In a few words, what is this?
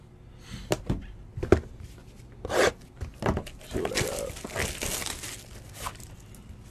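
card packaging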